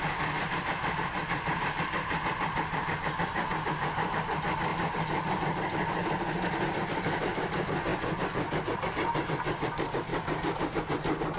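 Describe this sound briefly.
GWR 64xx-class pannier tank steam locomotive chuffing with a rapid, even beat of exhaust as it approaches and passes hauling a train of coaches.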